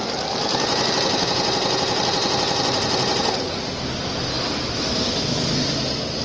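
Brother electric sewing machine stitching, its motor whining up to speed about half a second in and the needle clattering in a fast even rhythm; it eases off a little past halfway.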